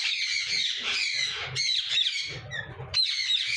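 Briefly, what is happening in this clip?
A group of caged ringneck parakeets squawking and chattering, many shrill calls overlapping almost without pause.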